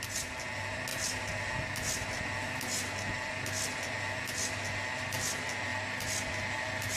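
Portable bucket milking machine running: the electric vacuum pump hums steadily while the pulsator on the bucket lid hisses in a regular rhythm, a little faster than once a second.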